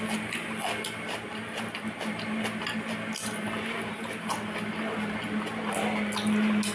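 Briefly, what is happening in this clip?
Wet squishing of fingers stirring curd-soaked pakhala (water rice) in a steel bowl, mixed with the small clicks and smacks of eating it by hand. A steady low hum runs underneath.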